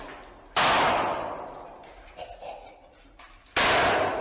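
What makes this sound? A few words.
bang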